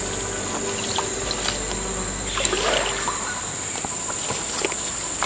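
Rainforest insects droning at one steady high pitch, over faint trickling water with scattered light knocks from the canoe. A short rising squeak sounds about two and a half seconds in.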